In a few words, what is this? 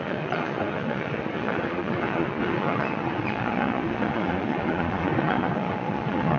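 juicer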